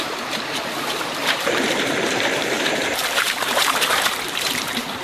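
Shallow stream trickling over rocks, with a person's hands splashing in the water in short, repeated strokes from about halfway through.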